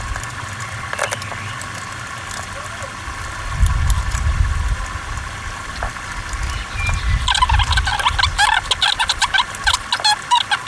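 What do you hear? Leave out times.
Fast-forwarded recording audio: a low rumble and a few clicks.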